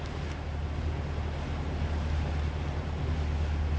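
Steady wind rumbling on the microphone over a continuous rush of water, heard from the deck of a sailing ship under way.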